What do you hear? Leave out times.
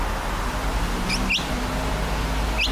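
Small songbirds chirping around a backyard seed feeder: short, sharp chirps, scattered and now and then in quick runs of three or four, over a steady low background rumble.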